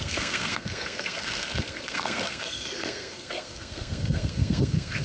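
Water splashing and sloshing in a plastic kiddie wading pool as a dog plays in it, with a sharp knock about half a second in.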